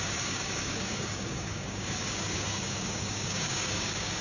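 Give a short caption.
Steady sizzling hiss from a hibachi griddle.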